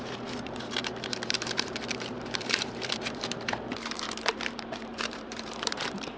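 Clear cellophane snack bags and plastic gloves crinkling as oranda clusters are packed into the bags by hand, a dense run of small crackles that cuts off suddenly near the end.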